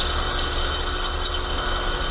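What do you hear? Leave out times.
Do-All milling machine's spindle running steadily, with a steady hum and hiss, as a number 7 twist drill feeds into bronze braze on a cast iron part, cutting a tap-size hole for a 1/4-20 thread.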